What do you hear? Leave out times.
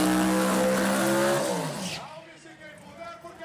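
Pro Mode drag car's engine at full power: a loud burst of revving, a short dip.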